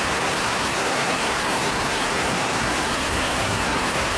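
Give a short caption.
Steady rain falling, an even hiss.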